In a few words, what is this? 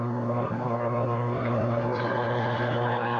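background hum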